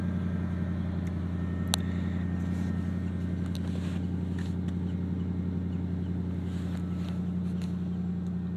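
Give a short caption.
Chevrolet Silverado pickup's engine idling steadily while it warms up after a cold start, heard from inside the cab.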